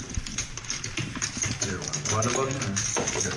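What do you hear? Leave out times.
Poker chips clicking in frequent, irregular short clicks as players riffle and handle their stacks, with low voices in the background.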